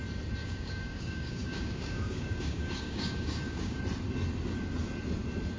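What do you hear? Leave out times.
A double-stack intermodal freight train's well cars rolling past at close range: a steady heavy rumble of wheels on rail.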